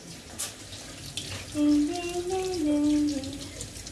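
Water running from a kitchen tap, with a few faint clicks. About two seconds in comes a louder pitched tone, held for about a second and a half, that steps up and then back down.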